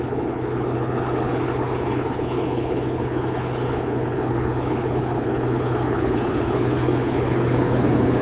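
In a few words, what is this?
diesel locomotive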